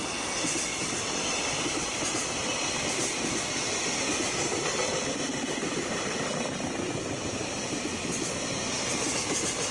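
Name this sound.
freight train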